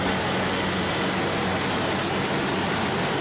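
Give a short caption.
Kubota DC70 rice combine harvester's diesel engine and harvesting machinery running steadily.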